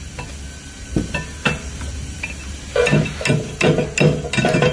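Flathead screwdriver working metal parts out of a car's rear brake caliper bracket: a few scattered clicks, then from about three seconds in a busy run of metallic clinks and scrapes with some brief ringing.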